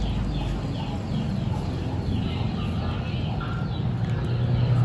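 A bird calling repeatedly in short falling chirps, about two a second, dying away about three seconds in, over a low steady background.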